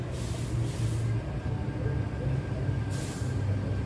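Train running at a station platform: a steady low hum, with two short hisses of air, about half a second in and about three seconds in.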